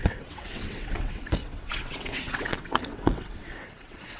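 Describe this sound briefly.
Packraft being handled: scattered knocks and scrapes on the inflatable hull.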